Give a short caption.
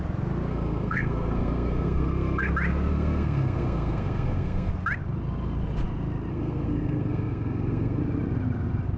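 Small motorcycle's engine running steadily as it is ridden along a wet road. Several short, high, rising chirps cut in over it now and then.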